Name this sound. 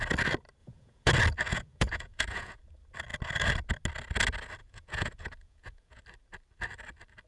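microphone noise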